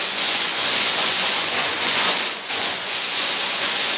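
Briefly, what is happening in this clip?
Plastic packaging rustling and crinkling steadily as a woven polypropylene sack and plastic bags are opened and pulled at by hand to unwrap a fossil.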